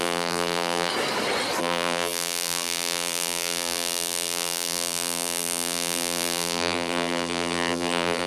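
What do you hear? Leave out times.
NGG16 Garratt steam locomotive approaching and passing.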